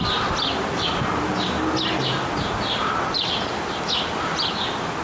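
Birds chirping: a steady run of short, high chirps, several a second.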